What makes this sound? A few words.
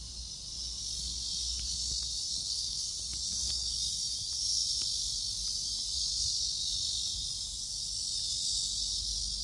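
cicada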